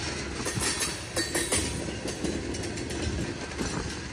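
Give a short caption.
Freight cars (tank cars and covered hoppers) rolling past close by: a steady rumble of steel wheels on rail with clattering over the rail joints.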